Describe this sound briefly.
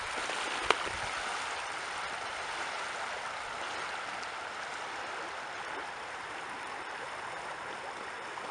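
Shallow river water running over stones in a riffle, a steady rushing flow. A few soft low thumps come and go over it.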